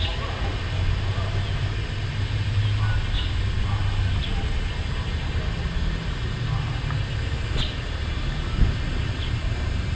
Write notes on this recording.
Cicadas sound, Dogs barking, Ecological pool, A small village in the evening